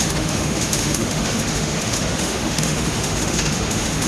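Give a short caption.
Steady rain: an even hiss with many small drops pattering and ticking on surfaces.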